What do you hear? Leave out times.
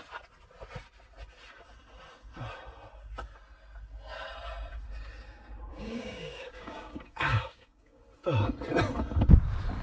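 A man breathing hard and panting while pulling on a cold, wet neoprene wetsuit, with the suit and gear rubbing and rustling.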